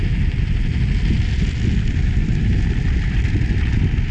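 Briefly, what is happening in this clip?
Drift trikes coasting fast downhill: a continuous low rumble of wind buffeting the microphone and hard wheels rolling on asphalt, with a scraping hiss that swells and fades several times as the plastic-sleeved rear wheels slide sideways in drifts.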